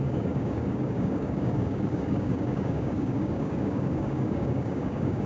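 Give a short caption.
Steady running noise heard inside a carriage of the Haramain high-speed electric train while it travels: an even low rumble with a hiss above it.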